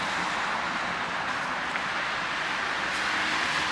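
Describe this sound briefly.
City street traffic passing.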